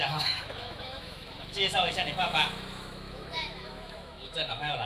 南寮村, Lüdao Township - In the street
In the street
Lyudao Township, Taitung County, Taiwan, 30 October